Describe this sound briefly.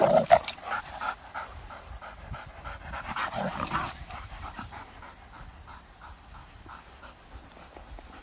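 Dogs at rough play, a young Airedale terrier and a large brown dog, panting, with several louder bursts of play noise.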